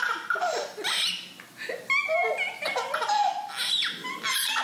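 A baby laughing in a string of short, repeated bursts of giggles.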